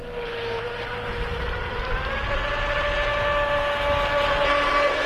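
WL Toys WL915 RC speedboat's brushless motor whining at a steady high pitch as the boat runs across the water, getting louder through the clip.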